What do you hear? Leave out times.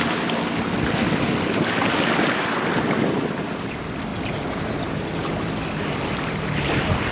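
Water rushing and splashing in the bow wave of a passing container ship.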